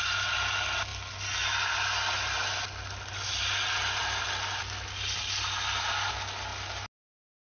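Adai batter sizzling as it is ladled into hot oil in the cavities of a non-stick paniyaram pan, swelling and easing several times, over a steady low hum. The sound cuts off suddenly about seven seconds in.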